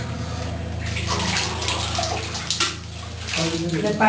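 Water splashing and trickling as it is poured over stone idols during a ritual bath, over a steady low hum.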